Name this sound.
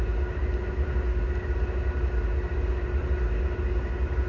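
freight train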